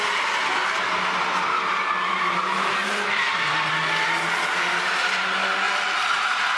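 Subaru Impreza WRX STI's flat-four engine held at high revs while its tyres skid and squeal as the car slides through the turns; the engine note drops lower for about a second near the middle.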